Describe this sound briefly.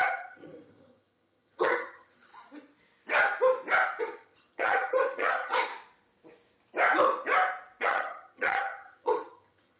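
A beagle puppy barking in play.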